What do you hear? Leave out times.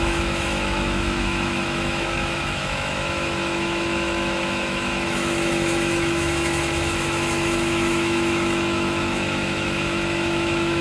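Clarke Shhhh low-noise air compressor running: a steady, even hum from its motor and pump with one strong tone.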